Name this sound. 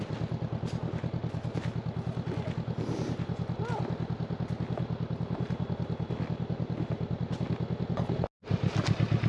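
motorcycle engine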